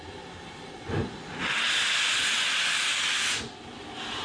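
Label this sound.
steam locomotive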